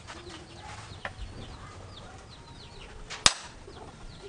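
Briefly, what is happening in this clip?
Wooden axe handle being hand-sanded with sandpaper.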